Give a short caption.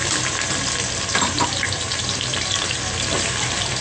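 Sliced onions sizzling as they fry in hot oil and ghee in an aluminium pressure cooker, with a steel spatula scraping and clicking against the pot as they are stirred.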